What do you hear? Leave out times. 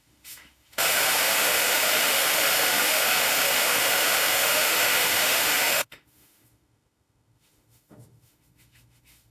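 A couple of short spritzes from a pump spray bottle of sea salt hair spray.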